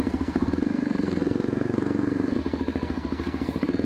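Kawasaki Ninja sport bike engine running while riding at low town speed, a steady pulsing note whose pitch wavers with the throttle, dipping briefly about two and a half seconds in and then picking up again.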